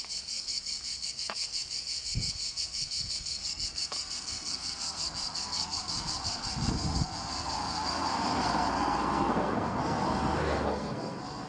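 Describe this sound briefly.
A steady, high insect chorus.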